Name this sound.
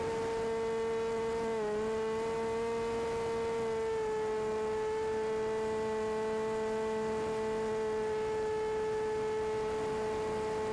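propeller motor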